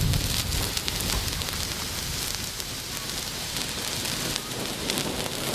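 JGWB Sternfackel Typ A, a handheld star torch, burning with a steady fizzing crackle of sparks.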